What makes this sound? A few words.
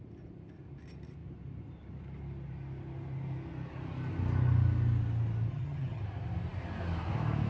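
vehicle engine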